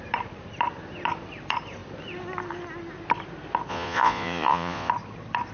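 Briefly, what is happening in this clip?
Stone pestle pounding cardamom pods in a stone mortar.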